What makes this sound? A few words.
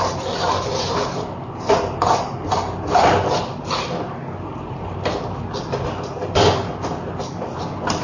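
stirring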